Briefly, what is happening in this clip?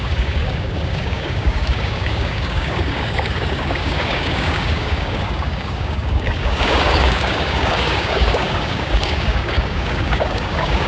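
Wind rumbling on the microphone with choppy water splashing and slapping against a small boat's hull.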